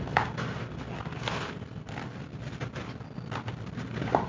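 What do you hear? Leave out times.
Dry roasted dirt lumps crumbling under a hand, with powdery dust pouring into loose dirt: a soft, irregular crunching and crackling with a few sharper crunches.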